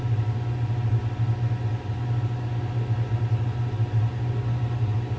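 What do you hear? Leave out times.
A steady low-pitched hum with a few faint steady tones above it, unchanging throughout.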